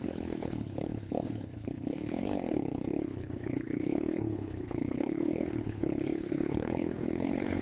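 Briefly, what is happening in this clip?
Apollo X18 125cc pit bike's single-cylinder four-stroke engine revving up and down repeatedly under throttle as it is ridden in wheelies.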